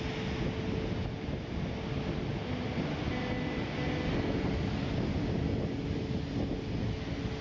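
Strong wind buffeting the microphone with a low rumble over rough, storm-driven surf breaking on a beach, steady throughout.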